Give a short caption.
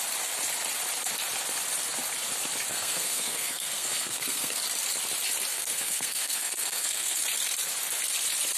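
Steady rain falling, with scattered sharp ticks of drops.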